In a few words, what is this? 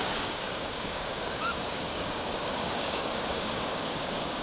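ocean waves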